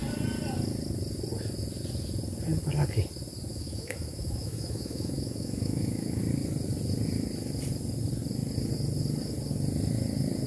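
Insects chirring steadily in a high, continuous pulsing trill over a faint low rumble.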